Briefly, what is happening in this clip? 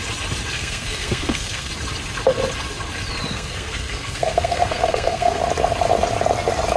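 Water pouring and bubbling in a large metal cooking pot.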